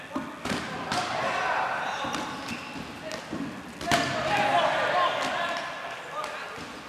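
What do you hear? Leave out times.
Indistinct chatter of players echoing in a large gymnasium, with rubber dodgeballs bouncing and smacking on the hardwood court; a few sharp ball impacts stand out.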